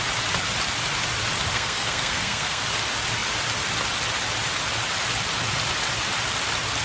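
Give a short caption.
Heavy rain falling steadily onto open water, a dense even hiss. Low rolls of thunder swell and fade under it several times.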